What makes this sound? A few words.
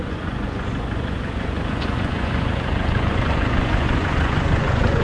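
jeep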